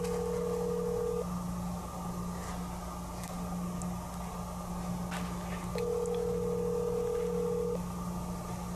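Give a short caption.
Telephone ringback tone heard from the calling phone's speaker.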